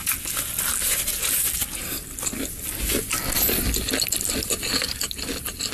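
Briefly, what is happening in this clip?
Close-miked chewing of spicy snow fungus (white tremella) in chili sauce: a steady run of crisp crunches and wet mouth clicks.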